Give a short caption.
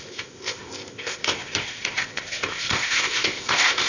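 Metal spoon mashing steamed sweet potato in a plastic bowl.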